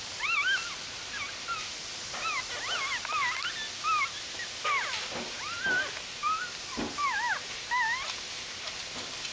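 Newborn Bichon Frisé puppies squeaking and whimpering: short, high cries that rise and fall in pitch, several in a row, stopping near the end. A steady hiss and a few soft low knocks lie under them.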